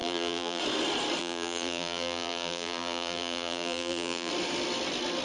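Capstan lathe running with a turret tool fed by hand lever, cutting into a spinning metal workpiece: a steady cutting noise over the machine's hum as chips come off.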